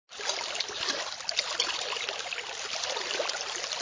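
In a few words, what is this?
stream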